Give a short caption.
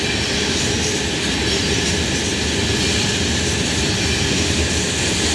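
A freight train's LPG tank cars rolling steadily past, with the continuous rumble of steel wheels on the rails.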